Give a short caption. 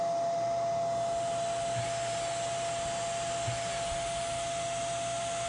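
Hoover REACT Professional vacuum running with a steady whine.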